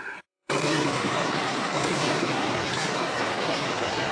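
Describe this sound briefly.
Busy city street traffic, mostly motorbikes, heard as a steady, dense wash of engine and road noise.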